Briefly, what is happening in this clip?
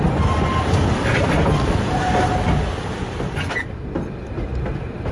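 Passenger carriages of a steam train running over jointed track, heard from an open carriage window: a steady rumble with wheels clattering over the rail joints. Brief high squeals from the wheel flanges recur several times as the train takes tight curves.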